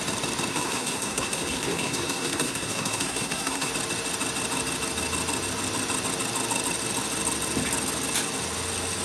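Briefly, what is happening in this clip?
Metal lathe running with a welded truck axle shaft spinning in its chuck: a steady mechanical hum with a high, even whine.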